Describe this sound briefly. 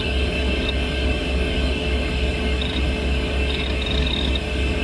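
Vintage 486 desktop PC booting: the steady whir and hum of its cooling fans and spinning hard drive.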